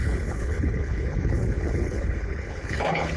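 Tractor engine running at idle, a steady low rumble, with a few faint clicks over it.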